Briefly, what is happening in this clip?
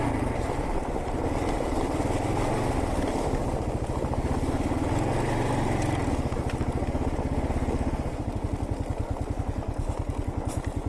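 Kawasaki KLR 650's single-cylinder four-stroke engine running as the motorcycle rides along.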